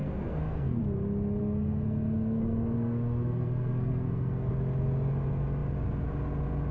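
A 1990 Nissan 300ZX's 3.0-litre V6 accelerating hard through the gears, heard from inside the cabin, on a car with a small exhaust hole. The revs drop with an upshift about half a second in, climb steadily in the next gear, then drop again with another upshift near the end.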